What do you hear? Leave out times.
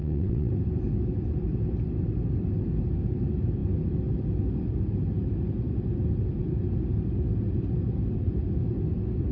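Steady in-flight cabin noise of an Airbus A320-200 airliner: a constant low rumble of engines and airflow with a steady hum riding on top.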